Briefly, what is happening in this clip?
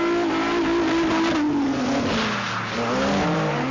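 Drift cars sliding in tandem, their engines revving up and down and overlapping while the tyres squeal.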